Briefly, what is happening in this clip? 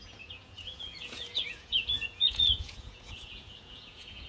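Gloved hands scraping and rustling through potting soil.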